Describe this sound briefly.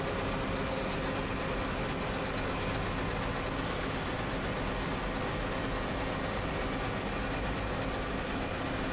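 Miyano BND-34S CNC turning center running.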